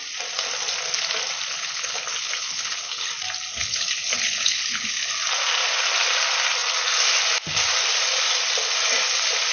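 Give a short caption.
Shallots sizzling in hot gingelly (sesame) oil in a steel pan.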